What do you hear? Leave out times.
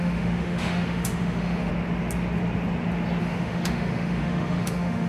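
Steady low mechanical hum.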